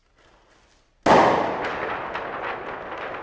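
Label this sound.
paper bag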